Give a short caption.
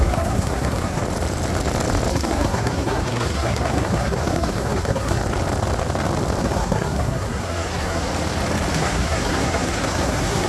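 1987 Chevrolet K10 pickup driving at a steady speed, heard from inside the cab.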